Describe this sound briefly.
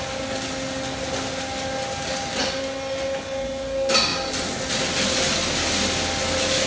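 Autec Evolution soft-cloth car wash machine running, with a steady hum from its motors and pumps.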